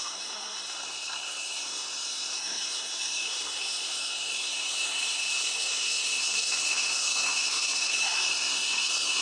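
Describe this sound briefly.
Esky Big Lama coaxial electric RC helicopter in flight.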